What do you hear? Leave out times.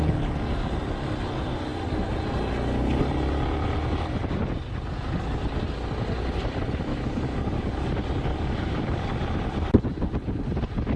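Motorcycle engine running as the bike is ridden up a dirt track.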